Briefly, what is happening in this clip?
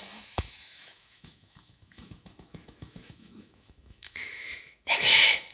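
A hand stroking a cat's fur and handling the phone.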